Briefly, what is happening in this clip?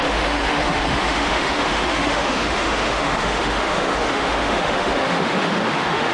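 Small brook of snowmelt water running steadily, an even rushing noise.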